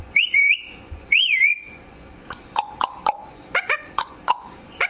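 Indian ringneck parakeet whistling twice in wavering notes, then giving a quick run of about ten short, sharp chirps.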